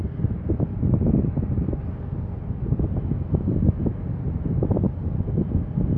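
Wind buffeting the microphone: a low rumble that flares up in uneven gusts.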